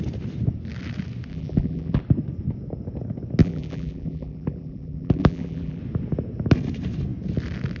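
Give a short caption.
Aerial fireworks shells launching and bursting.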